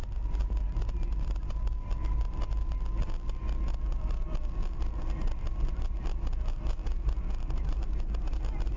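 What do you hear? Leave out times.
A motor vehicle running with a steady low rumble, with a faint, steady high whine above it.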